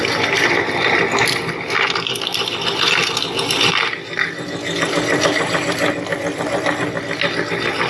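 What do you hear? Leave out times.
A few light taps of chalk sticks being handled.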